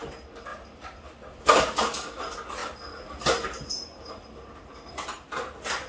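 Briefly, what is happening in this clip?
Plastic ball rattling and rolling around a tiered tower-of-tracks cat toy as Bengal kittens bat at it, with irregular clicks and knocks of paws against the plastic.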